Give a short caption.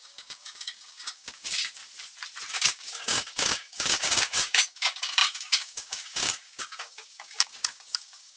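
Scattered clicks and knocks of the saw being handled.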